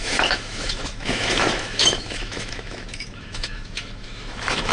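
Junk being rummaged through by hand in a dumpster: an irregular run of clinks, rattles and knocks as items are shifted, busiest about half a second in and again around two seconds.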